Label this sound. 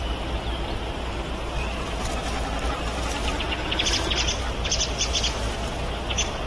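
bird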